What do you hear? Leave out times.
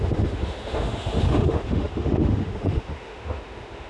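Wind rumbling on the microphone.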